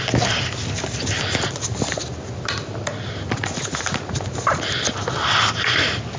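Paper airplane being handled, its folds pressed and creased by fingers: faint, uneven paper rustling and crinkling with a few small sharp clicks.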